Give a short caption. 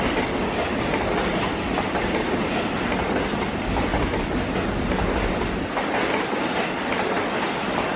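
A car carrier freight train's covered wagons rolling past, their wheels clattering steadily over the rail joints.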